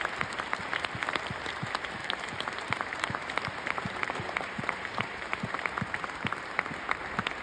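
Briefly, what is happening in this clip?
Theatre audience applauding steadily, a dense wash of clapping with some sharp claps close by standing out.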